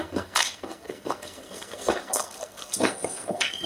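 Close-miked chewing of fried flat rice noodles, with irregular wet mouth clicks and smacks, and the fork and spoon scraping and tapping in a styrofoam takeaway box.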